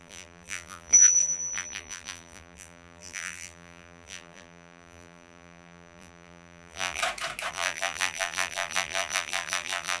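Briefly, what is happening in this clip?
Metal squeeze-handle flour sifter being worked over a glass bowl.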